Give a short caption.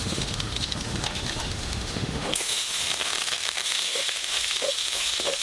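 Sliced onion and whole spices sizzling in hot oil in an iron wok over a wood fire.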